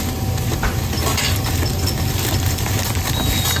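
Busy deli room noise: a steady low hum with a few scattered small clicks and rustles of handling, and a voice coming in right at the end.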